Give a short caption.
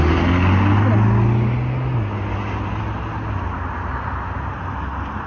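Car engines revving and accelerating away as cars leave a car meet, pitch climbing through the gears.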